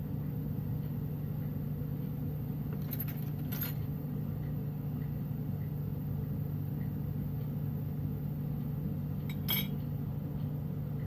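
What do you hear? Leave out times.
Glass-working torch burning with a steady low roar and hum.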